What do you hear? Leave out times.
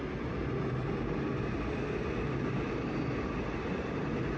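Seoul Subway Line 7 electric train pulling out of an underground station. A steady hum while it stands.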